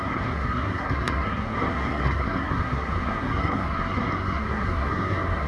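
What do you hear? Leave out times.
A 50cc Motobi BS1 scooter engine, partly derestricted, runs steadily at cruising speed under wind rumble on the microphone.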